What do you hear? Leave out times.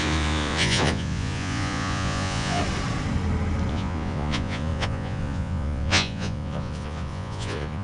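A low engine rumble in the background.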